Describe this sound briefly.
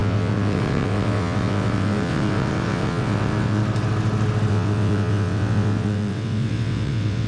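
Ride-on lawn mower engine running steadily while mowing.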